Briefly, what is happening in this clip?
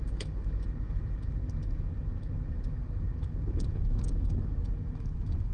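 Cabin sound of a Citroën BX 14 RE's four-cylinder petrol engine and tyres running slowly on a wet road, a steady low rumble with scattered small clicks and rattles over it.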